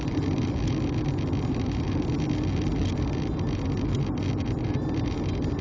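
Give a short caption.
Steady engine and tyre noise from inside a moving car, as picked up by its dashcam.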